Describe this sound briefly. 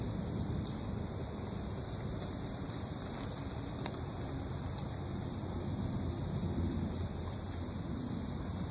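Steady, high-pitched insect chorus, one unbroken droning tone that holds level throughout.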